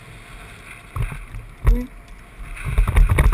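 Wind buffeting the camera's microphone during a tandem paraglider's low landing approach. It is fairly quiet at first, then a low rumble builds up strongly in the last second or so. A short voice sound about one and a half seconds in.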